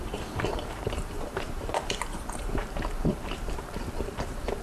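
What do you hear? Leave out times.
Close-miked chewing of a crumb-coated corn dog topped with cheese sauce: irregular wet, crunchy mouth sounds.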